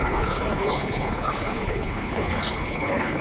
Rue Vaugelas, Aix-les-Bains, France - Tutti bruyant
La fin de la récréation à l'école du Centre, les cloches de Notre Dame sonnent avant celle de l'école, les martinets crient dans le ciel, voitures de passage, retour au calme.
Auvergne-Rhône-Alpes, France métropolitaine, France, 4 July